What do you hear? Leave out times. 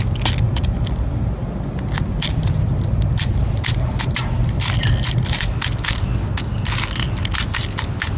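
White plastic BBs being pushed into an airsoft pistol magazine with a speed loader: irregular sharp clicks and short rattling, scraping runs as the BBs snap past the feed lips.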